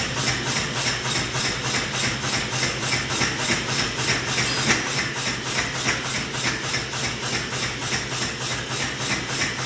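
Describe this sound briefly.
Massey power hammer running idle with no work under the dies.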